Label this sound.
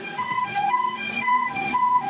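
siren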